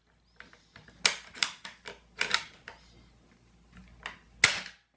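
Benjamin 392 air rifle's bolt being worked to check the newly fitted bolt cam: a string of sharp metal clicks and clacks, the loudest a snap about four and a half seconds in.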